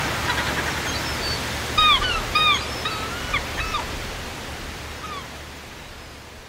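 A series of short, arching animal cries, repeated about a dozen times over a soft even hiss, the whole fading out steadily.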